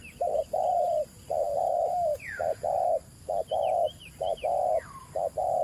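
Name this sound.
dove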